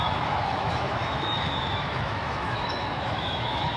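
Steady din of a large hall during indoor volleyball play: many distant voices blending together, with balls being hit and bounced on the courts.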